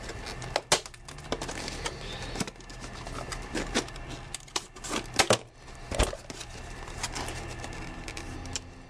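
Stiff clear-plastic blister package being cut open with a utility knife and handled: irregular sharp crackles and snaps of the plastic.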